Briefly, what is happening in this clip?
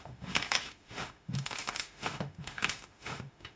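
Thick blue slime with small beads in it, kneaded, squeezed and stretched by hand, giving dense sticky crackles and pops.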